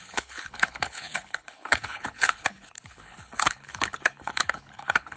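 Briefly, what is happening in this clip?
A Hot Wheels blister pack is torn open by hand: quick rips and crinkles as the cardboard backing card is peeled away from the plastic blister.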